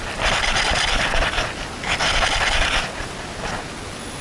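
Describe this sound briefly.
Fishing reel being cranked in three short bursts of rasping, rattling noise with pauses between, while a hooked fish pulls on the bent rod.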